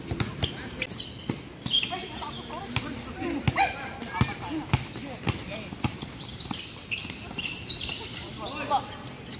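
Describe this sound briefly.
Basketball bouncing on a hard court during play: many sharp bounces scattered through, with players' voices calling out.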